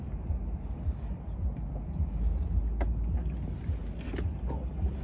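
Low, steady rumble of a car heard from inside the cabin, with a few faint light clicks.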